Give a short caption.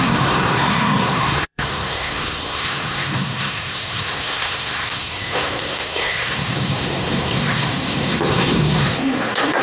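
Diced meat and chopped aromatics sizzling in oil in a metal wok over a gas flame.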